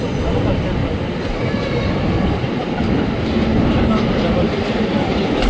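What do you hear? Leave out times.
Steady rumble of a passing train.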